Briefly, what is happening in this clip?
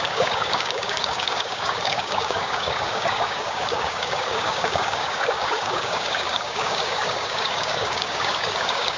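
Spring snowmelt stream running fast and shallow over flooded forest ground, a steady babbling and splashing of water.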